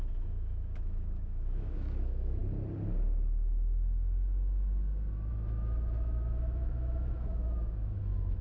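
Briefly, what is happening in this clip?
Classic Hymer motorhome driving slowly, heard from inside the cab: a steady low engine and road rumble.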